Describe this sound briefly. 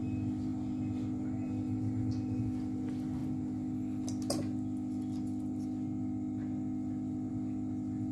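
Hot air rework gun blowing steadily, a constant hum, while it heats the backlight IC off a phone's logic board. A few light clicks are heard now and then.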